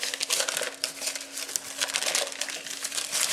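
Paper wrapping crinkling and rustling as a mug is pulled out of it, a dense run of crackles that stops suddenly near the end.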